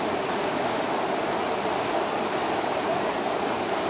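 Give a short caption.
Spring-fed mountain stream rushing over rocks: a steady, even roar of whitewater close by, with no change in level.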